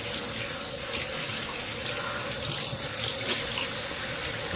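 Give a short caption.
Water running from a handheld shower head into a bathtub and over a wet puppy being rinsed, a steady hiss of spray.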